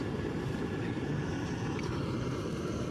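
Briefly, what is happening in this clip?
Camping stove burner running with a steady low rush under a pan of heating oil.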